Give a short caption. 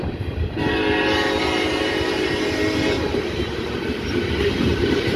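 A Kansas City Southern freight locomotive's multi-chime air horn sounding a salute.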